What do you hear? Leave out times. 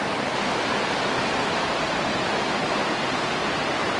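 Nachi Falls, a tall single-drop waterfall, pouring into its rocky stream bed: a steady, even rush of falling and tumbling water with no let-up.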